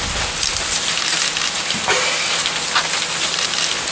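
Dry brush and twigs crackling, with a few sharp snaps, as African elephants browse in the bushes, over a steady hiss.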